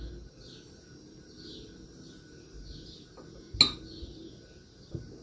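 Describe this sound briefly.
Metal clinks and knocks of a homemade pulley puller being fitted over a washing-machine motor's pulley and its threaded rod worked by hand.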